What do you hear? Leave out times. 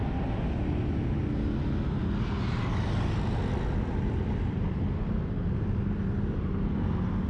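Steady road traffic noise heard from a moving bicycle, with wind rumbling on the microphone.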